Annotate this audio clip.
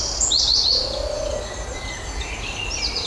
Soundscapes > Nature
Two Turtle Doves (Bedgebury Forest)
📍 Bedgebury Pinetum & Forest, England 12.05.2025 9.45am Recorded using a pair of DPA 4060s on Zoom F6
birds, birdsong, field-recording, forest, nature, spring, turtle-doves